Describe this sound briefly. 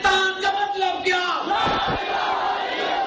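A large crowd of men shouting a political slogan back in unison in answer to a leader's call. They give a few long, drawn-out calls.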